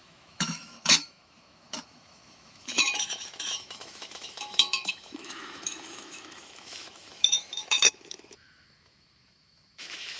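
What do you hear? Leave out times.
Metal camp kettle and cookware being handled, giving a scattered series of sharp clinks and knocks.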